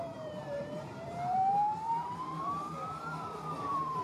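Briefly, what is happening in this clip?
A wailing siren.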